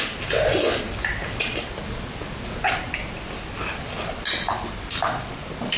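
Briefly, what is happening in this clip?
Instant noodles being slurped and chewed from chopsticks: scattered wet slurps and mouth smacks with sharp clicks in between.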